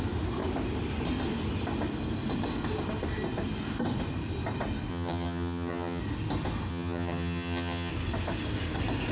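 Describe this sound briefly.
Container-laden intermodal train cars rolling past.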